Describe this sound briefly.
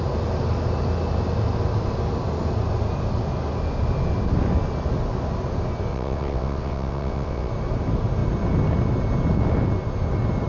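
Cessna Caravan amphibian's Pratt & Whitney PT6A turboprop engine and propeller running at low power as the floatplane taxis on the water, heard from inside the cockpit.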